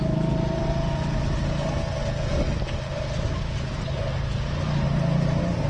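Motorcycle engine running steadily at low road speed, heard from the rider's seat as a low, even hum.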